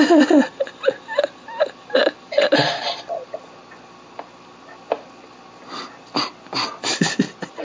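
A young child's short silly vocal noises, hiccup- and burp-like gulps and sounds, made while pulling faces, with a few sharp clicks in between.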